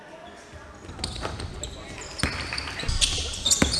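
Basketball bouncing on a hardwood gym floor: a few irregular thuds starting about a second in. High sneaker squeaks on the court come near the end, with voices echoing in the hall.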